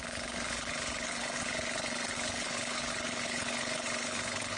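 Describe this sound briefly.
Film projector running: a steady, rapid mechanical clatter with a constant hum.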